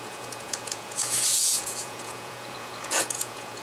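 A sheet of paper being turned and slid across a wooden desk. There are a few light clicks, a hissy rustle lasting about half a second about a second in, and another short rustle near the end.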